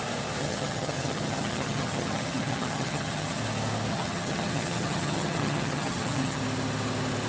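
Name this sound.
tractor engine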